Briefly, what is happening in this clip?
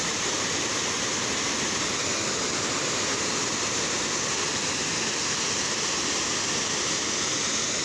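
Water pouring over a dam spillway and churning in the pool below: a steady rush of falling water that does not let up.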